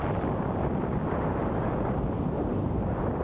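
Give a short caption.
Steady, loud wind rumbling on the camera's microphone from the airflow of a paragliding flight.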